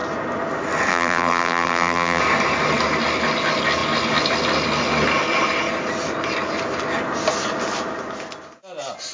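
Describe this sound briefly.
Milling machine running while counterboring a steel bicycle bridge tube: a steady motor hum.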